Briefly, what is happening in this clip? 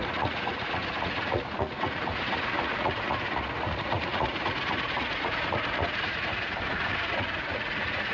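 Vintage tractor engine running with a steady, rapid chuffing beat.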